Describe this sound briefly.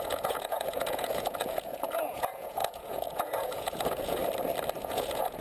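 Mountain bike riding down a rough, rocky dirt trail, heard from a camera mounted on the bike: a continuous rumble and rattle of tyres and frame over the ground, dotted with many small knocks.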